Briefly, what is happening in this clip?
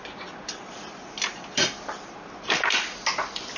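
Light clicks and clatters as parts of a MacBook Pro are handled on a workbench.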